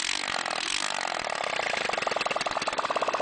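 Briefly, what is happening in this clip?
1974 Honda CT70's swapped-in 125cc horizontal single-cylinder engine running with no muffler, its exhaust coming straight out of the bare header pipe as a rapid, steady pulsing.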